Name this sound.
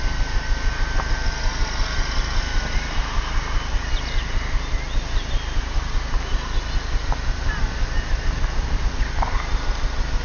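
pulsing rumble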